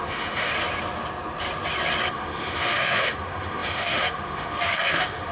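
Hand-held thread-chasing tool scraping the threads of a wooden insert spinning on a wood lathe, in five light, even passes about a second apart, over the lathe's steady running. A sharp click sounds right at the start.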